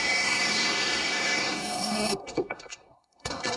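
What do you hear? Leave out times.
SawStop table saw running with its blade cutting a bevel along the edge of a wooden panel stood on end: a steady motor whine mixed with the noise of the cut.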